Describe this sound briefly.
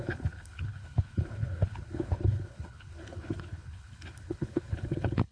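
Underwater sound picked up by a compact camera inside a soft waterproof pouch: a low, uneven rumble of water moving around it, with many short clicks and knocks as the pouch is handled.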